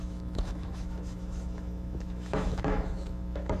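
Flat reed being woven by hand through oak hoops, rubbing and scraping as it is pulled through, with two sharp clicks a little past halfway and a few lighter ones near the end. A faint steady hum lies underneath.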